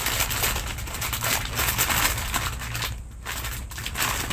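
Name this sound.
packaging material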